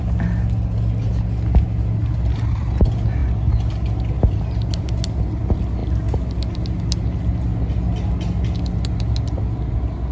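Kittens crunching dry cat kibble: scattered small crisp clicks and crunches, busiest in the middle, over a steady low rumble.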